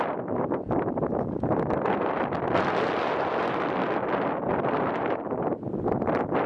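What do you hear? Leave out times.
Dash 8 Q400 turboprop passing low overhead, a drone carrying steady propeller tones.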